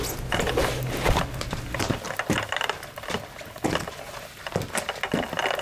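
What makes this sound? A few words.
footsteps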